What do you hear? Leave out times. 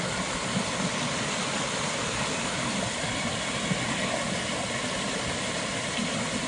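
Water rushing steadily over a small rocky cascade in a woodland stream.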